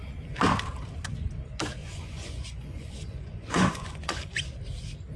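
Felling axe chopping into wood: two heavy strikes about three seconds apart, each followed by a lighter knock.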